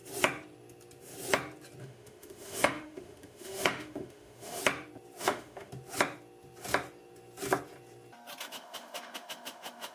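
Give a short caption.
Chef's knife cutting vegetables on a wooden cutting board.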